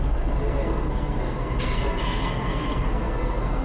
Bangalore, Sidda Ln, Chai
India, Karnataka, Bangalore, Snack, Chai, bouiboui